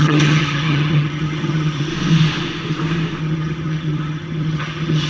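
Ice hockey play in an arena over a steady low hum: a sharp crack from the game about half a second in, and a lighter knock near the end.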